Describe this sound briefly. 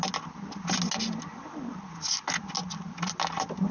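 Solid wooden Cuboro cubes knocking and clattering against each other and a wooden tabletop.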